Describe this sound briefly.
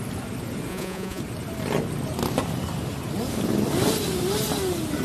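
Motorcycle engines of a group ride running steadily.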